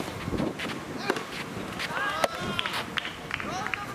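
Soft tennis rally: several sharp pops of the soft rubber ball struck by rackets, mixed with players' running footsteps and short calls on the court.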